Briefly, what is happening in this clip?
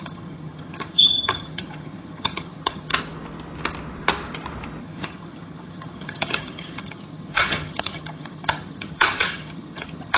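Irregular sharp plastic clicks and taps from a pink LOL Surprise toy with a password lock being worked in the hands.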